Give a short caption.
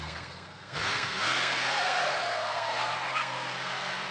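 Car engine revving up and dropping back.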